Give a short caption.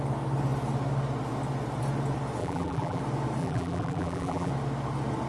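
Small CNC lathe running with a steady low hum.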